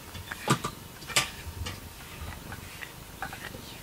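Scattered faint clicks and ticks while a cat is brushed with a small pink grooming brush, two sharper ones about a second and a second in.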